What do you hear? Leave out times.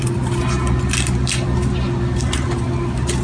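A potted bromeliad handled by hand.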